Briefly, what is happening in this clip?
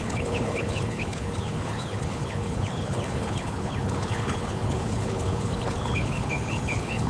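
Thoroughbred gelding's hoofbeats on sand arena footing as it canters.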